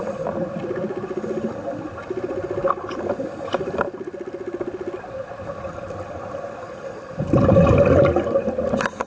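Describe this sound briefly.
Scuba diver breathing through a regulator underwater.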